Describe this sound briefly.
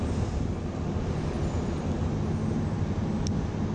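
An engine running steadily, with a low even hum, and a few light clicks as cable insulation is cut and stripped.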